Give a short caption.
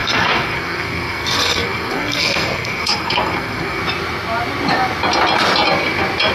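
Metal clinks, knocks and scraping from a spanner and hands working on a bandsaw mill's V-belt pulley and its hub nuts, irregular and close together.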